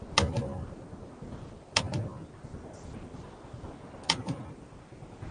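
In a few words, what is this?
computer clicking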